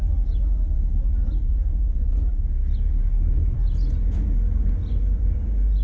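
Vehicle driving along a road: a steady low rumble of engine, tyres and wind. Faint short high chirps come and go through it.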